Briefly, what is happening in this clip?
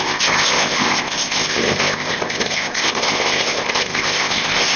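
Twin-shaft industrial shredder's hooked cutter discs tearing up a white plastic appliance housing: continuous crunching with frequent sharp cracks and snaps as the plastic breaks apart.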